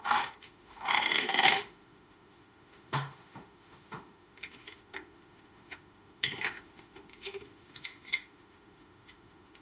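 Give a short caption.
Small toy tanks and jets being picked up, set down and slid across a hard surface by hand: scattered light clicks and clacks with short scraping rasps.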